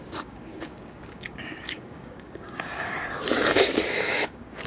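Close-miked eating sounds: soft chewing clicks and smacks, then a loud slurp of about a second and a half as food is sucked in off the chopsticks, cutting off abruptly.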